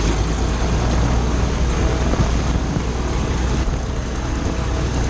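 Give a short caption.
Piper Pawnee tow plane's piston engine running at low power while taxiing on grass, heard from inside the cockpit. Its steady low drone shifts pitch slightly a few times.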